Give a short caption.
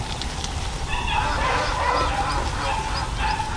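Farmyard poultry calling in a run of short, broken clucking or honking calls.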